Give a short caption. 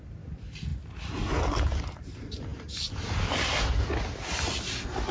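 A few soft rustles of a cat's fur brushing and sliding on a smooth floor as it shifts and rolls over.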